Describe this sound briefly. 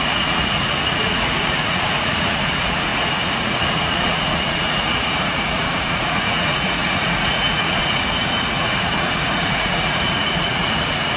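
Blue Angels F/A-18 Hornet jet engines running on the ramp: a loud, steady roar with a high whine.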